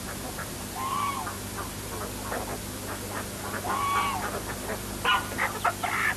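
Domestic fowl calling: two short calls that rise and fall in pitch, about three seconds apart, then a quick run of clucks near the end.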